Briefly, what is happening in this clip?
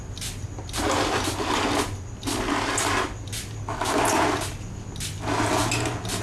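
Small compressed-air spray gun hissing in short, irregular bursts as its trigger is pulled on and off, spraying spray-on chrome solution, with a low steady hum underneath.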